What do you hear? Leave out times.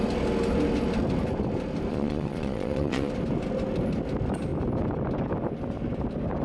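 1960 Bern standard streetcar running on street track, with steady wheel-and-rail rumble.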